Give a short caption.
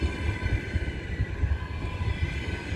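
EP2K electric locomotive and its long train of double-deck passenger coaches passing at speed.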